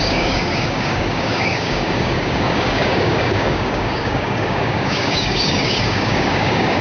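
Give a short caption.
Surf washing and breaking over seaweed-covered shore rocks, a steady rushing.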